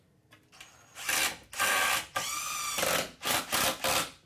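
Cordless power screwdriver driving a long wood screw through a pre-drilled hole into a wooden post. It runs in several bursts, with a steady motor whine in the middle and three short pulses near the end.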